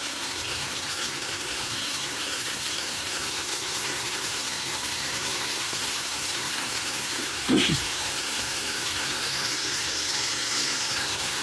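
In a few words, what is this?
frying food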